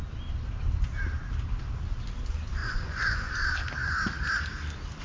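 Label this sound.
bird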